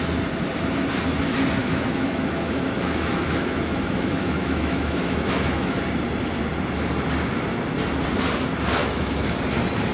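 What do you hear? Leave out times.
A train approaching and running past.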